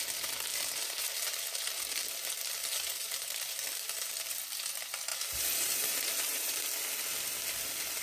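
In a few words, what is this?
frying pan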